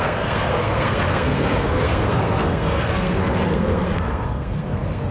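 Jet roar from Thunderbirds F-16 fighters in a low pass: a loud, steady rush that eases off slightly near the end.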